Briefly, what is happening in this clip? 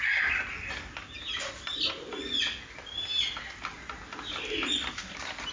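A flock of two-week-old chicks peeping continuously while they peck at grain in a plastic feed tray, with fine tapping from their beaks.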